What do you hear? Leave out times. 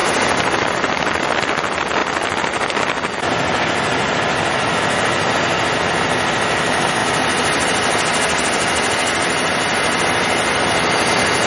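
Helicopter's engine and rotor running steadily in flight, heard from on board as a loud, even din with a few brief swells.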